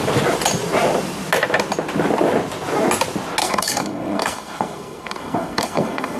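Irregular light clicks and knocks with rustling, the sound of objects being handled and moved about.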